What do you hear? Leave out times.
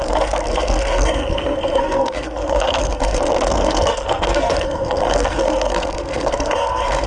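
Mountain bike rattling and clattering over a rough dirt singletrack, with rapid clicks and knocks from the bike and a low rumble underneath.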